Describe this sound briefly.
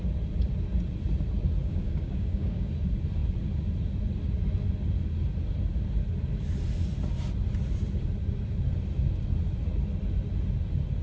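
Low, steady rumble of a train passing a railroad crossing, heard from a car waiting at the lowered gate.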